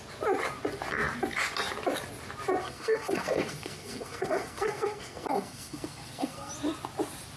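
Newborn puppies, about three days old, crying in many short, high whimpering calls, thick from about half a second in and thinning out near the end.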